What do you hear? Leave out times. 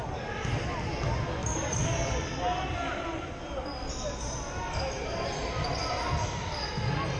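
Basketball being dribbled on a hardwood gym floor during play, with players' and spectators' voices echoing around a large hall.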